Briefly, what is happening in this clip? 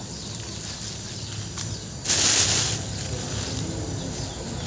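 Rustling as lemongrass stalks are handled and pushed into a plastic sack.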